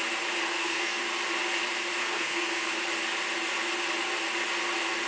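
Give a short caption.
1949 GE RA-949 portable dishwasher running its wash-rinse cycle: a steady motor hum with a rush of water churning inside the tub.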